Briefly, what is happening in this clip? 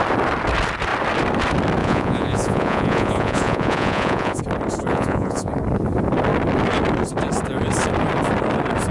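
Wind buffeting the camera's built-in microphone: a loud, gusty rumbling noise that rises and falls throughout.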